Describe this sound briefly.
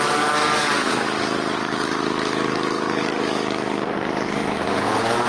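Christy 7186 FC hovercraft running over sand: its engines and propeller give a loud, steady drone.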